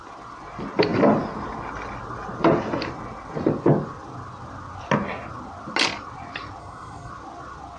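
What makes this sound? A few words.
hand tools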